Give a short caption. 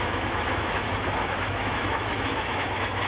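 SDLG wheel loader's diesel engine working.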